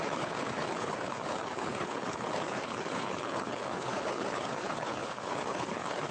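Heavy rain pouring down on a concrete rooftop and street: a steady, even hiss.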